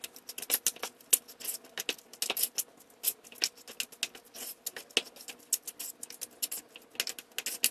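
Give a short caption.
Metal spoon stirring shredded cheese and roasted red peppers in a stainless steel mixing bowl: quick, irregular scrapes and clicks of the spoon against the bowl.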